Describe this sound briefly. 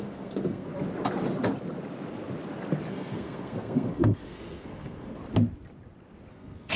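Wind and water noise on a small boat at sea.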